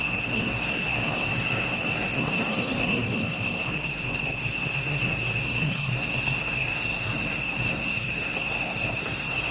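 Steady, unbroken high-pitched insect drone, one held tone with fainter higher overtones, with a faint low background hum beneath.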